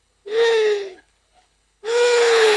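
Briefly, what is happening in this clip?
A man's high-pitched, squealing laughter.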